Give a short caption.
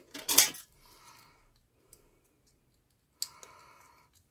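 Scissors snipping through thin aluminium drinks-can sheet.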